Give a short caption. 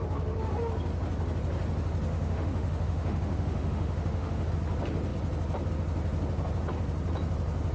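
Train's engine running with a steady low drone, heard from aboard the moving train.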